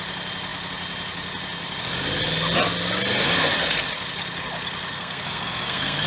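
Motorcycle engine running at low speed, picked up by a camera mounted on the bike with a rush of wind noise over it; the engine note rises and falls twice as the bike pulls through the junction.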